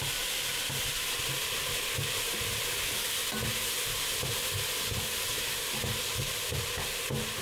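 Onions and tomato paste sizzling in oil in a stainless steel pot while a wooden spoon stirs them, scraping and knocking against the pot bottom and sides in irregular soft knocks over a steady hiss.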